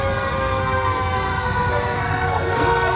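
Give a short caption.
Fire truck sirens wailing as the trucks pass.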